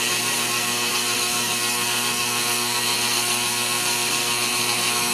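A steady, even electrical hum with a light hiss under it, unchanging throughout.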